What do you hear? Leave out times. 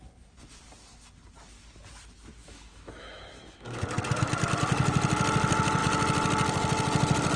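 Brother PQ1500SL straight-stitch sewing machine stitching binding onto a quilt.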